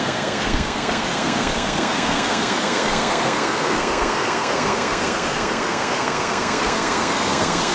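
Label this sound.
waterfall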